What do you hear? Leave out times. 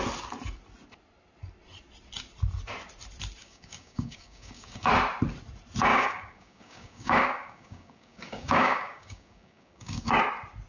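Kitchen knife cutting broccoli on a bamboo cutting board.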